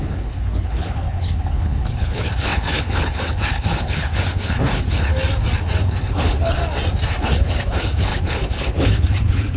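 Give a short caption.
A long curved fish knife being sharpened on a sharpening block.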